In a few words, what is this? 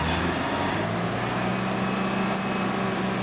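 crane engine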